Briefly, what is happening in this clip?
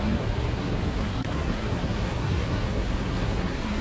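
Mountain river rapids and waterfall rushing: a steady, even water noise with no let-up.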